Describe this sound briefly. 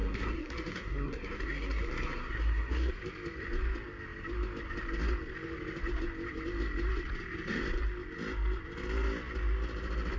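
Off-road vehicle engine running under way on a dirt trail, its pitch rising and falling several times as the throttle is worked. Heavy wind rumble on the microphone throughout.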